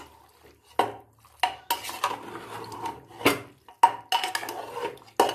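Metal spoon stirring chunks of pork and bamboo shoots in a metal pressure-cooker pot, with irregular clinks, knocks and scrapes of spoon on the pot's sides, about a dozen over a few seconds.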